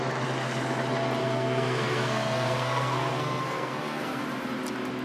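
Motorboat engine passing on the river: a steady drone with a low hum, easing off slightly near the end.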